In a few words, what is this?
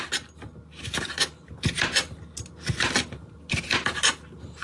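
chopping and frying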